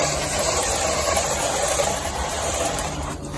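Steady hiss of a chemical sprayer spraying rust remover, easing off slightly near the end.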